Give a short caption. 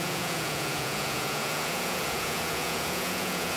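JJRC H29G quadcopter's motors and propellers running steadily, recorded by its own on-board camera: a dense hiss over a low hum whose pitch wavers slightly.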